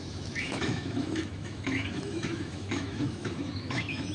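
Small birds chirping now and then in short calls, with scattered faint clicks.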